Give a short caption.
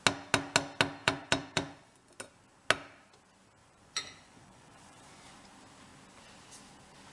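Wooden spoon stirring sugar syrup in a stainless steel saucepan, scraping and knocking against the pan.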